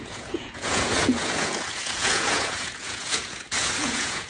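Plastic shopping bag rustling and crinkling as clothes are pulled out of it, in two stretches with a short break near the end.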